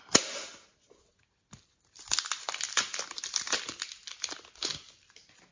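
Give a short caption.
Hands handling a plastic toy case.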